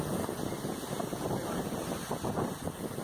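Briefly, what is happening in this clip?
Waterfall pouring down a rock face: a steady rush of falling water, with wind noise on the microphone.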